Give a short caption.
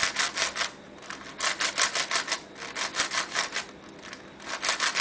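A MF8 mini DaYan 4x4 plastic speed cube being turned fast by hand: its layers click and clack in rapid runs of turns with short pauses between. The cube is an unmodified factory sample, not broken in.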